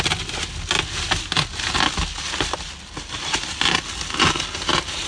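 Sheet of silver bubble-foil insulation crinkling and crackling as it is handled and pressed against a window, in a run of irregular sharp crackles.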